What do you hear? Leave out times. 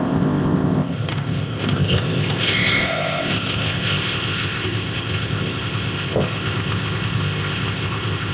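Diesel tractor engines running steadily under load, with the rattle of a tractor-drawn soil loader's slatted elevator lifting earth. The nearest tractor is a Swaraj 744 FE, a three-cylinder diesel.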